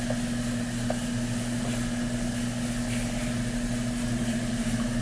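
A steady low hum, like a fan or appliance running in the room, holding level throughout with nothing else standing out.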